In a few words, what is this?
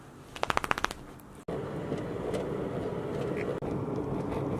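car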